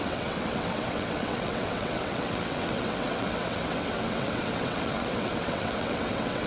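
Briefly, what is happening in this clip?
Steady rushing of a waterfall: river water pouring over a low weir and running through the rocky shallows below.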